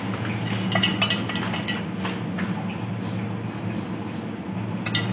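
A metal spoon clinking on dishware as sauce is spooned over plated beef tenderloin. There are a few light, sharp clicks about half a second in and again near the end, over a steady low hum.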